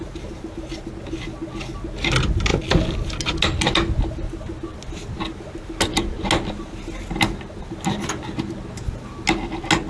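Metal clicks and taps of a wrench working the gas supply line fitting on a water heater's gas control valve, irregular and sharp, with some handling noise about a third of the way in.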